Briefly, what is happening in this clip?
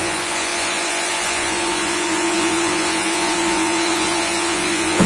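Bosch Athlet 25.2V cordless stick vacuum running steadily while pushed over carpet, a motor hum under an airy hiss.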